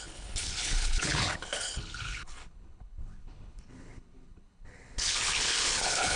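Water running and rice being poured into a steel pot at a kitchen sink, a loud hiss that dies down a little under three seconds in. About five seconds in, a second loud hiss starts: chicken sizzling in a frying pan.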